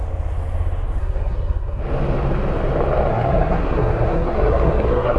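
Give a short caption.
Helicopters hovering and lifting off, an Airbus H175 and a Sikorsky S-92 in the later part: loud steady rotor thrum with engine noise.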